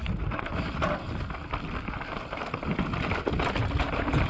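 Mountain bike riding down a dirt trail: tyres crackling and rattling over dirt and roots, with a constant low rumble.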